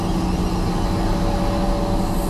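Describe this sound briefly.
John Deere 200LC excavator's diesel engine running steadily under load, heard from inside the cab, while the excavator digs, swings and dumps a bucket of sod and topsoil.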